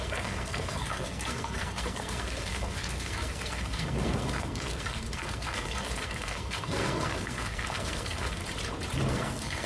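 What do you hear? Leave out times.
A small water fountain trickling steadily into a pond.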